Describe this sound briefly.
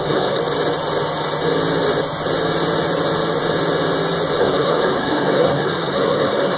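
Old 10,000 rpm IBM Ultrastar 36 GB hard drive spinning in an old, noisy computer case, a steady whine and hum that holds one pitch throughout.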